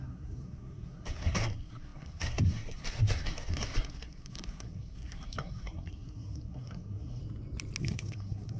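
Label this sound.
fish splashing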